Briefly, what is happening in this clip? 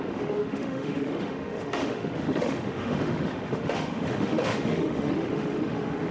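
Stainless-steel passenger cars of the BNSF office car train rolling by close at slow speed, their wheels clicking irregularly over rail joints above a steady rolling rumble.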